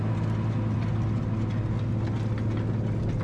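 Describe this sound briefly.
Agco DT240 tractor's diesel engine running steadily under load as it pulls an anhydrous ammonia toolbar and tank wagon past at close range.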